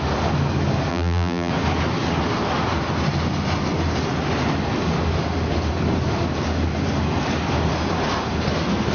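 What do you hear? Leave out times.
A CSX intermodal freight train's double-stack container cars and trailer cars rolling past close by at steady speed: a continuous rumble of steel wheels on the rails with repeated clicks and knocks.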